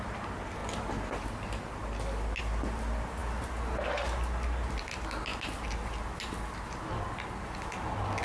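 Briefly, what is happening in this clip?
Cat eating, its chewing making irregular sharp crunching clicks, over a low steady background rumble.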